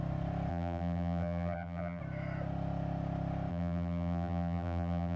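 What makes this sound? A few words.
engine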